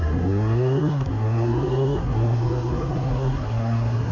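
Suzuki motorcycle engine pulling away under acceleration. It rises in pitch, then shifts up twice, about a second in and again near the middle, and settles into a steady cruise.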